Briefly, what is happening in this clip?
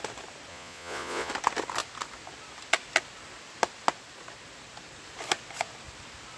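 Hard plastic toy guns being handled.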